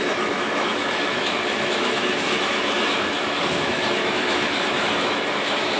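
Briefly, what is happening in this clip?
Laundry soap mixer running steadily: a belt-driven gearbox turns a vertical agitator shaft through the liquid soap, making a constant mechanical running noise with a few steady tones in it.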